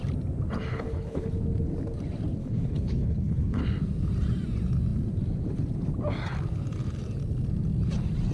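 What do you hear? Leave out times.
Wind buffeting the action camera's microphone on open water as a steady low rumble.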